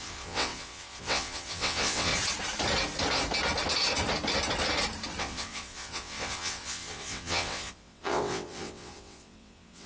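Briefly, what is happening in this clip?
Paper towel scrubbing around the inside of a cast iron skillet on a wood stove, oiling it to season it, in a run of fast wiping strokes.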